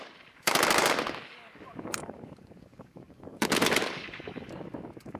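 Automatic gunfire: two short bursts of rapid shots, about half a second in and about three and a half seconds in, each echoing away afterward, with a single shot between them.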